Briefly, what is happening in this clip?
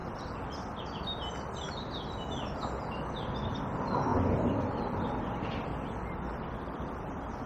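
Wild birds chirping and singing over a steady outdoor background noise, with a low cooing in the first part.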